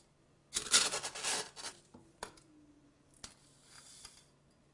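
Plastic scoop digging into a canister of granulated sugar with a gritty scrape, then sugar poured from the scoop into a glass measuring cup with a softer hiss, with a couple of light clicks of the scoop on the glass in between.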